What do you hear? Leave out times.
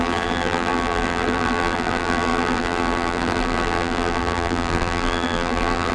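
Emco Compact 5 PC CNC lathe running a program: a steady machine hum with several constant tones from the spindle drive.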